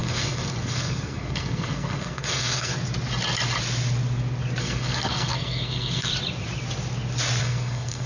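Garden rake and hoe scraping and dragging through loose soil and mulch, in several separate strokes a second or so apart, over a steady low hum.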